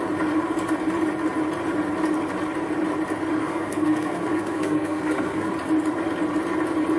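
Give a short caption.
Chinese CQ9325-type bench lathe running in bottom gear at about 140 RPM on its coarsest power feed, a steady hum of motor and gears, while a copper-brazed carbide tool takes a 1 mm cut at maximum load. The lathe is chugging along under a bit of duress, near its limit.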